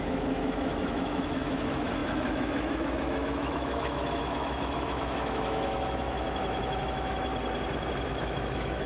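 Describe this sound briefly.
EMD GP7 diesel locomotive, with its 16-cylinder 567 two-stroke engine, running steadily as it passes close by. The engine drone fades and the passenger cars roll past behind it, their wheels clicking over the rail joints.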